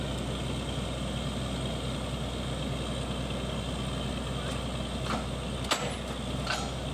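Truck-mounted borewell drilling rig running steadily, its engine and machinery giving a constant drone. A few short sharp clicks stand out in the second half.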